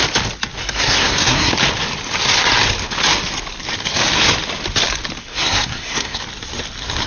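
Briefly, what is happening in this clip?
Dry leaf litter rustling and crunching in irregular bursts as mushrooms are searched for and picked on the forest floor.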